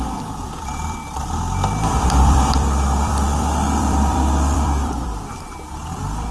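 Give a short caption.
Wheeled excavator's diesel engine working under hydraulic load, revving up and down repeatedly as the boom and bucket dig and move soil.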